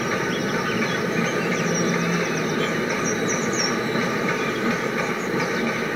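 N gauge model freight train of hopper wagons running past on the track: a steady rolling rattle of many small wheels on the rails, with brief high squeaks now and then.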